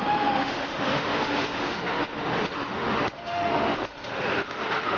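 Many pennies rolling together around the funnel of a coin vortex spinner, making a dense, continuous rattling clatter like rain. A few brief faint ringing tones rise above it.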